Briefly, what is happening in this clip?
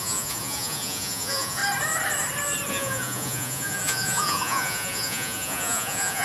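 Chickens clucking, with a rooster's drawn-out crow now and then, repeating on and off throughout, over a steady high-pitched hum.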